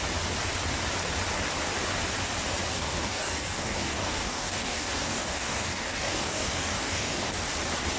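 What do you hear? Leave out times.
Heavy, steady downpour of rain: an even, unbroken rush of rain on a tarpaulin roof and flooded ground, with water streaming off the roof edge.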